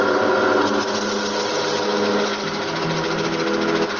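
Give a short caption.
A short whoosh with a deep rumble.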